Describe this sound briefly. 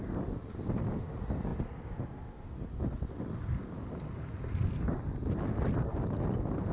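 Wind buffeting an action camera's microphone, with tyre and road noise from a mountain bike being ridden, growing steadily louder as the ride goes on.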